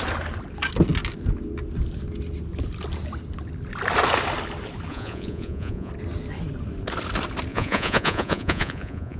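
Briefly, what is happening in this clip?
A hooked bass being landed at the side of a boat.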